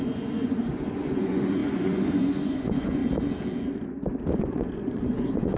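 A vehicle driving, its engine and road noise making a steady low hum. A handful of sharp knocks or rattles come about halfway through.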